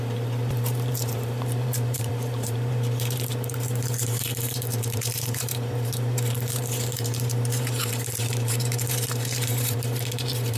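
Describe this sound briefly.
Thin foil chocolate wrappers crinkling and rustling in handling, in several short bursts of crackle, over a steady low hum.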